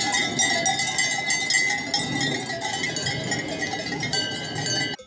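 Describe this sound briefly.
Many cowbells clanging and ringing without a break on a herd of cattle walking down a road.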